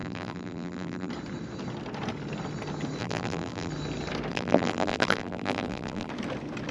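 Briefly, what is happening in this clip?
Electric mobility scooter's motor running with a steady low hum and whine, growing slowly louder as it comes closer over a wooden bridge, with light rattles from the boards.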